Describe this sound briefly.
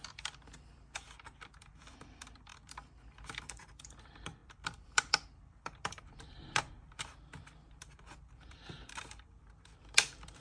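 Plastic housing of a TP-Link Archer CR700 cable modem being fitted back together by hand: a run of small irregular clicks and taps as the case and back panel are pressed and worked into place, with a few louder clicks.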